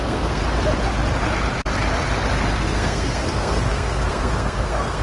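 Muddy flash-flood water rushing across a road: a steady, loud rushing with a deep rumble, wind buffeting the microphone. The sound cuts out for an instant about two seconds in.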